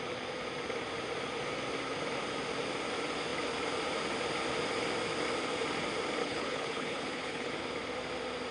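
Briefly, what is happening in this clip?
Electric DC blower driving a model gas turbine's spinning plastic fan and compressor rotors in speed test.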